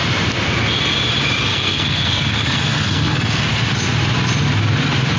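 Street traffic: small car engines running at low speed as cars move slowly past close by, over a steady traffic hum.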